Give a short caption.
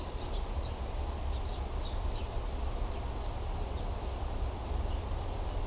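Small birds chirping: short, high calls scattered throughout, over a steady low rumble.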